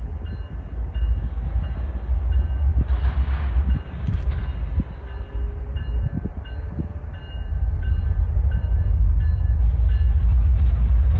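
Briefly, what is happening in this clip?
GE ES44AC diesel locomotive idling.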